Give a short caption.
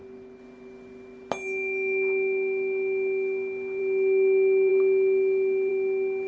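A tuning fork's pure steady tone rings softly.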